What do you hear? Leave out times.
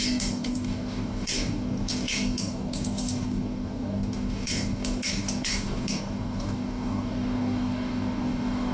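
Paper crackling and rustling as it burns and is handled in a ceramic bathroom sink.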